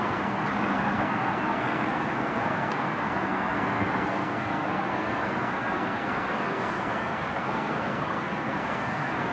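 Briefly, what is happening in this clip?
Steady distant drone of aircraft: a faint low hum over an even outdoor rush of noise.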